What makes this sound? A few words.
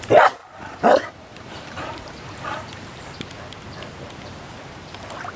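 dog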